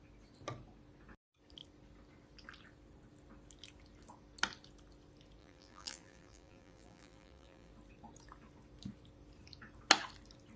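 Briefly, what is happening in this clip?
Metal spoon stirring a thick mixture of whipped cream and crushed pineapple in a glass baking dish: soft wet squishing, with scattered clinks of the spoon against the glass.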